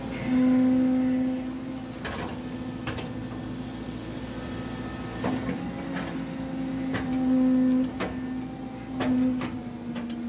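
Hydraulic excavator's engine and hydraulic pump running, heard from inside the cab: a steady hum that swells louder for a second or so several times as the boom and bucket are worked, with scattered clanks and knocks.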